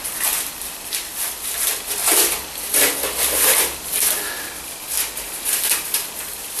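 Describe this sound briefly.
Cling film crinkling and crackling in irregular soft bursts as fingers pick at the roll to find its loose edge.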